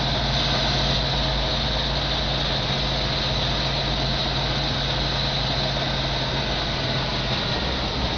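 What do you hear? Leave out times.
Stationary wheat threshing machine and its driving engine running steadily, a loud continuous mechanical drone.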